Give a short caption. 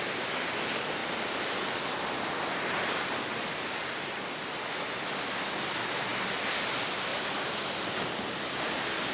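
Steady wash of ocean surf: even noise of breaking waves with only slight swells in level.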